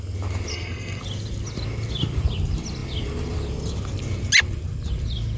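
Horse cantering on a lunge line in a sand arena: soft hoofbeats in the sand under a low rumble of wind on the microphone, with one sharp loud click about four and a half seconds in. The sound cuts off suddenly near the end.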